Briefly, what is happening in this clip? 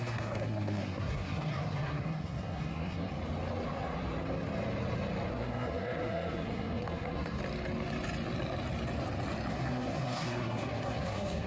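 Race car engines running loud on the speedway track, several cars at once, a continuous engine din with no break.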